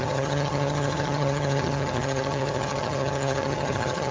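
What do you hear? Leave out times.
Metal lathe running steadily with its chuck turning at about 200 RPM: an even hum with a couple of constant whining tones, and a lower wavering tone that comes and goes.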